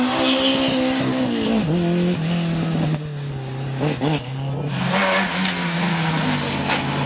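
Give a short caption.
Rally hatchbacks' engines running at full throttle on a stage, the note climbing under hard acceleration and dropping sharply at each gear change or lift.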